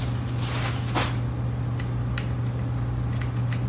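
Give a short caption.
Scattered small clicks and rustles of a drone's circuit board and wiring being handled and fitted into the frame by hand, over a steady low hum.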